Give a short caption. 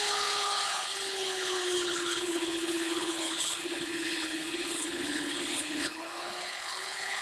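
High-speed handheld rotary tool grinding a small sharpening notch into the heel of a carbon-steel Morakniv Bushcraft blade.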